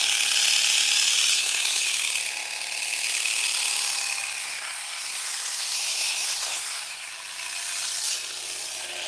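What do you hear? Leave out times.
Small cordless chainsaw running continuously as it cuts into a thick bonsai branch, its motor pitch wavering and dipping as the chain bites into the wood.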